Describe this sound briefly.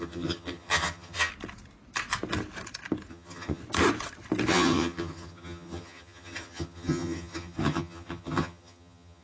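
Plastic strapping band strips rustling, scraping and clicking irregularly as they are tucked and pulled through a tight weave.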